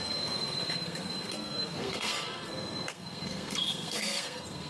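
Stainless-steel ladle and lids clanking against large steel serving pots: a few sharp metallic knocks, the loudest about three seconds in, over a background of street crowd chatter.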